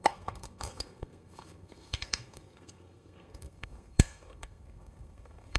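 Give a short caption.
Metal engine parts clinking and knocking as connecting rods and pistons are taken out of a Jaguar Land Rover 5.0L supercharged V8.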